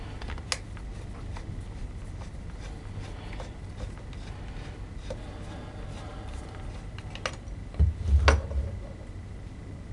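Sparse small clicks and knocks of a screwdriver working inside the plastic body of a hand blender as it is taken apart, with a louder cluster of clicks and dull thumps about seven and a half to eight and a half seconds in.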